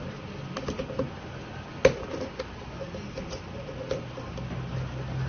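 Small, light clicks and ticks of a steel lock pick working the pins inside a brass mortise cylinder under tension, irregular and scattered, with one sharper click about two seconds in.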